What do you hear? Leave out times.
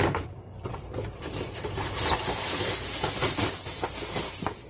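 Aluminium foil crinkling and rustling as it is handled and crimped over a roasting pan, in several stretches with brief pauses.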